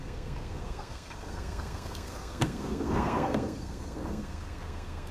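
Kia Carnival door handle pulled and latch clicking about two and a half seconds in, followed by a brief rushing swell as the door moves, over a steady low rumble.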